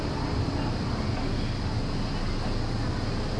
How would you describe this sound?
Soundscapes > Urban
Afternoon thunderstorm on a Filipino suburb. I made this recording at about 5:55PM, from the porch of a house located at Santa Monica Heights, which is a costal residential area near Calapan city (oriental Mindoro, Philippines), while a thunderstorm was coming. So, one can hear the neighbour’s daily life (activities and conversations), distant dogs and cicadas, the nearby church bell ringing (at #4:02), some vehicles passing by in the street, while the thunder is rolling and the rain coming. Recorded in August 2025 with a Zoom H5studio (built-in XY microphones). Fade in/out applied in Audacity.